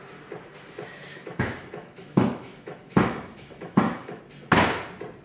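A series of six sharp thuds, evenly spaced a little under a second apart.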